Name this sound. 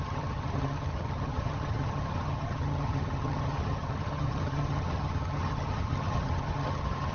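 aircraft engine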